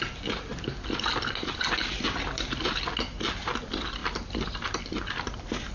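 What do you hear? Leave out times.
Close-miked chewing and biting of a pork shashlik wrapped in flatbread: wet mouth sounds and irregular clicks as the meat and bread are chewed.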